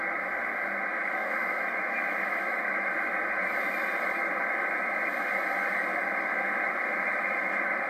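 Steady static hiss from an HF transceiver receiving lower sideband on 27.385 MHz in the 11-metre band, with no station transmitting: band noise heard through the narrow sideband filter, so it sounds thin and band-limited.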